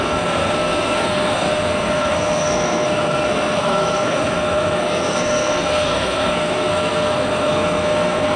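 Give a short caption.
Small DC motor of a mechatronics trainer running with a steady whine as it drives the storage platform along its rail, under a steady background hiss.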